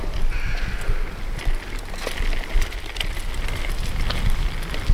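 A steady low rumble of microphone noise from the camera being carried at walking pace, with faint scattered ticks.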